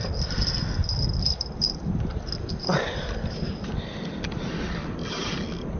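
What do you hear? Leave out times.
Spinning fishing reel being worked while a hooked carp is played: the reel turns and clicks.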